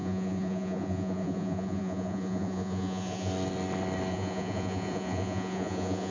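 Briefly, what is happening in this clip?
Small outboard motor on an inflatable boat running at a steady cruising speed, an even engine drone with water and air hiss over it.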